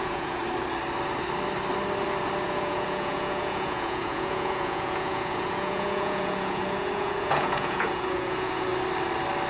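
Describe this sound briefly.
Ponsse Buffalo Alpine forwarder's 286 hp diesel engine and crane hydraulics running steadily under working load as the crane handles logs. A few sharp wooden knocks sound as logs strike one another.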